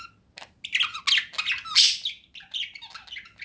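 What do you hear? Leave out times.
Pet budgerigar warbling: a continuous stream of rapid chirps, chatter and squeaks.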